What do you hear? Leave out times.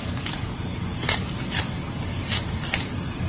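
Pokémon trading cards being flipped through by hand, each card slid from the front of the stack to the back with a short, soft flick of card stock, several times at irregular intervals over a faint steady hum.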